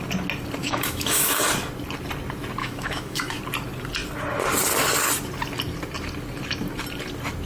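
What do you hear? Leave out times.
Close-miked crisp crunching and chewing of fried shrimp tempura, a run of short crackly bites.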